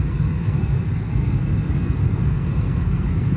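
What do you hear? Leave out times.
Airliner cabin noise heard from a passenger seat: a steady low rumble of engines and airflow that does not let up, during descent toward the destination.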